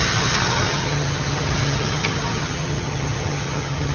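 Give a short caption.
Steady roar and hiss of a gas-fired boiling-water cooker at a dumpling stall.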